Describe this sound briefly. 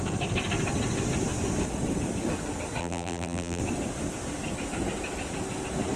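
Coastal cargo ship under way, its diesel engine a steady low rumble under a continuous hiss of wind and water.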